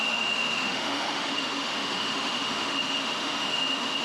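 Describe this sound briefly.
Handheld power drill running at the top of a door frame.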